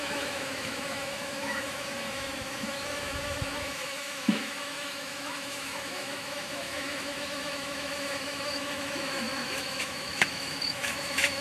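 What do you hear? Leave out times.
Insects buzzing in flowering vegetation: a faint, steady low buzz.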